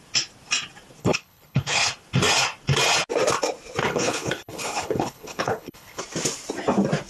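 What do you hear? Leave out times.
Hand woodworking: a wooden hand plane shaving thin wooden slats in a series of short strokes.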